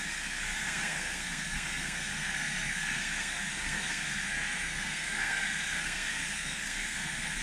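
Steady rushing of water, with a few faint short bird calls, one at the very start and one about five seconds in.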